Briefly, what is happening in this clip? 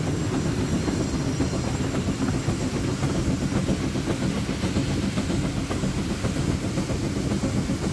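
A 1947 Baldwin Mikado steam locomotive and its train running along the track with a steady rumble.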